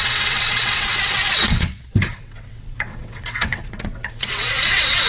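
Cordless ratchet whirring in two runs of about two seconds each as it runs down and snugs bolts, with a few sharp clicks and knocks of the tool and socket between the runs.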